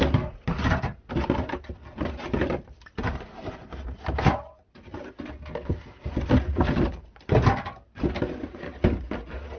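Handling noise from a cardboard box of canned soda: a string of knocks, bumps and rustles as the box and its cans are shifted about.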